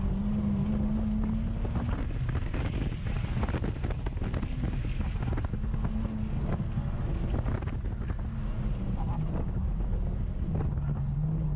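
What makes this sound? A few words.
car engine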